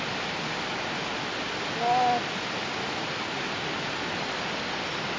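Steady, even hiss. About two seconds in there is one short, pitched, voice-like sound lasting under half a second.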